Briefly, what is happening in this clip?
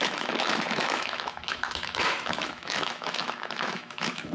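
Scattered light clicks of metal parts handled on a bench.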